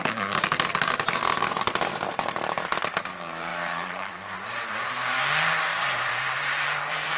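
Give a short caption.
Rally car engines running hard on a stage, their pitch climbing and dropping through gear changes and lifts off the throttle.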